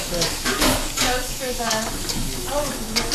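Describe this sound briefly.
Busy kitchen clatter of knives chopping on wooden cutting boards and utensils knocking, scattered sharp clicks throughout.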